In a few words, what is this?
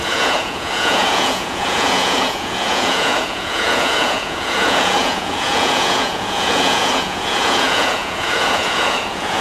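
train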